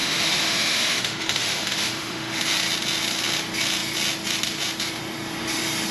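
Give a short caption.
Welding on an exhaust pipe: a steady crackling hiss that breaks off briefly several times as the welder stops and starts.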